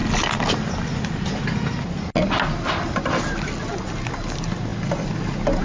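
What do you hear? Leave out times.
Scattered light clicks and taps of kitchen handling, such as a sauce packet and utensils against a ceramic bowl, over a faint low hum.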